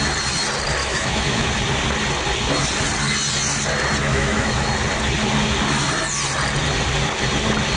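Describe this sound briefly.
Table saw running and ripping a thin strip off a wooden block fed along the fence: a steady, loud blade-and-motor noise with a low hum underneath.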